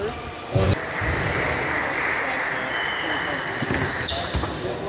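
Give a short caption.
Table tennis play: the plastic ball ticking off the bats and the table in rallies, with a few louder knocks, over the voices of a busy sports hall.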